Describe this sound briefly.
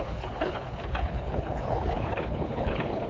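Pickup truck towing a trailer along a gravel road: a steady engine and tyre rumble with scattered clicks and rattles from the trailer and its load.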